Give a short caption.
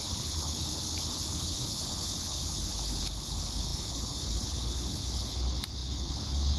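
A steady chorus of insects chirring in the field.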